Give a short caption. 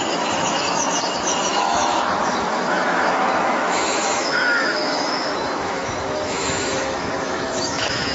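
Several wild birds calling and singing.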